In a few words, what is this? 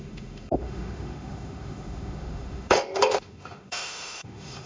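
cooking utensils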